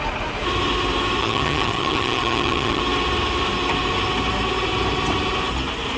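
Tow truck's engine running steadily. About a second in, a thin steady whine sets in over it and stops shortly before the end.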